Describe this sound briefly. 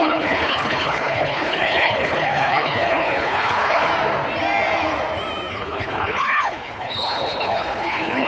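Arena basketball game heard from courtside: steady crowd chatter with a ball bouncing on the hardwood and sneakers squeaking.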